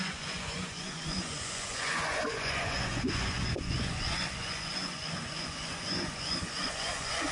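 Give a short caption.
A homemade F450 quadcopter flying low, its four brushless motors and propellers buzzing with a steady high whine.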